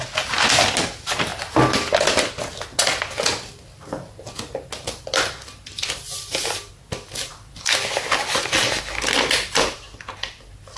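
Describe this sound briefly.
Clear plastic wrap crinkling and rustling in irregular bursts as hands press and smooth it around a perforated metal holder, with paper rustling and small handling knocks.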